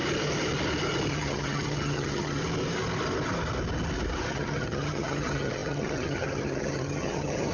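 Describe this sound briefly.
PE plastic recycling machine running: a steady drone of its electric motors and machinery.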